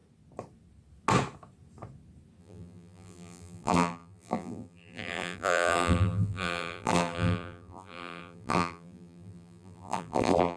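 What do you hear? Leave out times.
A series of separate sharp knocks, irregularly spaced.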